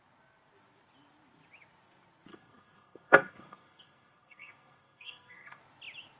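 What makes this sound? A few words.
wood knock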